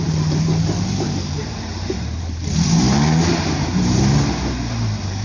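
Lifted Toyota pickup's engine working under load as it crawls up a rock ledge, revving up and down twice a little past halfway, the first rev the loudest.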